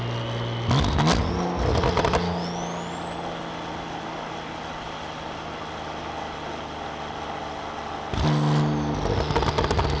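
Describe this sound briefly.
Porsche 911 Carrera (991.2) twin-turbo 3.0-litre flat-six with a titanium exhaust, heard from inside the cabin.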